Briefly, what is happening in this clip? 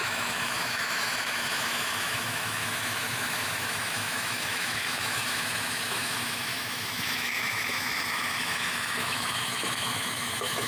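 Turmeric-rubbed fish pieces going into hot mustard oil in a karahi.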